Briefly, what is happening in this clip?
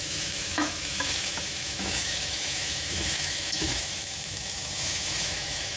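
Shredded cabbage, carrot and onion sizzling in olive oil in a stainless steel pan over high heat, with a steady hiss. The vegetables are tossed with chopsticks that click against the pan now and then.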